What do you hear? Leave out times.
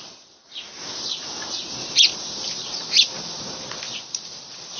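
Small songbirds chirping at a seed feeder: short, sharp single chirps scattered through.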